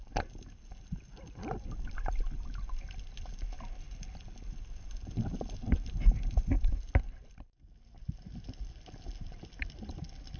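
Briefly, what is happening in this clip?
Muffled underwater sound picked up by a GoPro in its waterproof housing: water moving and sloshing with a low rumble, and many scattered clicks and knocks.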